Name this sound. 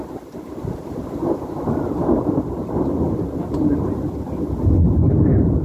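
thunder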